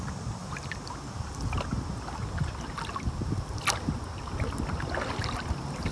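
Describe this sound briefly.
Canoe paddling.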